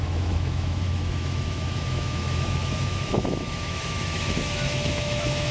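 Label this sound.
car engine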